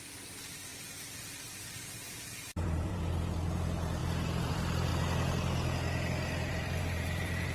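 Feed mixer unloading ground corn down its chute: a steady machine hum with the hiss of pouring grain. About two and a half seconds in it cuts abruptly to a John Deere tractor engine running close by, much louder, with a steady low throb.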